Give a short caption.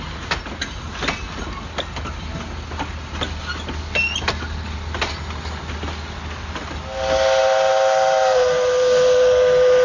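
Passenger coaches rolling past with a low rumble and scattered clicks of wheels over rail joints.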